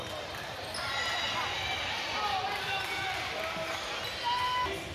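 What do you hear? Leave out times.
Basketball bouncing on a hardwood gym floor, with indistinct voices of players and spectators echoing in a large hall. A few short high squeaks rise above the din.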